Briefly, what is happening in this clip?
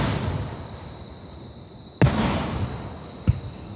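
Aerial firework shells bursting overhead.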